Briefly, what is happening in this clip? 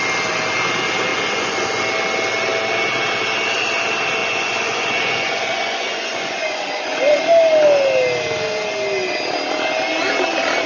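Electric hand mixer running steadily with a motor whine, its beaters churning cake batter of flour, coconut, raisins, eggs and milk in a stainless steel bowl.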